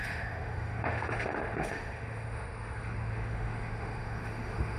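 A tram running along the street below with a steady low hum and a short high wheel squeal at the start. Distant fireworks bang and crackle between about one and two seconds in.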